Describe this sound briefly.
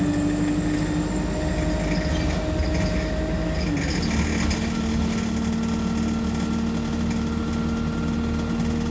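Wright StreetLite single-deck bus heard from inside the saloon while driving: a steady engine and drivetrain rumble whose pitch steps down and up several times as it shifts and changes speed.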